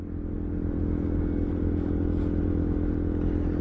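Bajaj Pulsar 125's single-cylinder engine running steadily at highway cruising speed, heard from the rider's seat, with a low rumble and road and wind noise underneath; it gets slightly louder about half a second in.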